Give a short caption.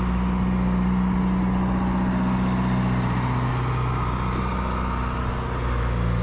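Tractor engine running steadily.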